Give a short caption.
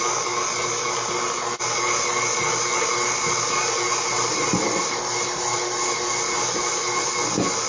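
KitchenAid Artisan stand mixer running steadily, its motor whining as the dough hook kneads bread dough in the steel bowl.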